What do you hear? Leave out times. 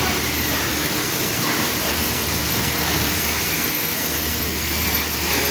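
Steady industrial machinery noise in a press shop.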